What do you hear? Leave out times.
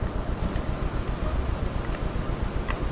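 Small, irregular clicks and ticks of plastic phone parts and tools being handled during a smartphone teardown, over a steady low hum.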